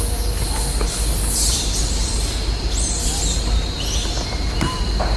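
Forest ambience: a steady thin high insect tone over a low rumble, with brief rustling surges and a single sharp click about four and a half seconds in.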